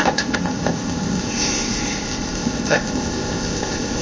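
Hand screwdriver backing screws out of a speaker cabinet's back panel: small scattered clicks and ticks, with one sharper click about two and a half seconds in.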